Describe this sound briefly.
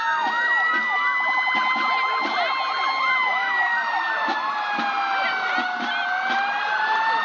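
Several emergency-vehicle sirens wailing at once, loud. Their pitches sweep slowly up and down and overlap, with quicker warbling passages, and they start suddenly.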